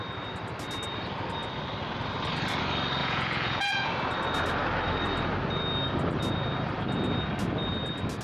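Scooter riding slowly through town traffic: steady engine, tyre and wind noise, with one short horn toot about three and a half seconds in. A faint high beep repeats about twice a second throughout.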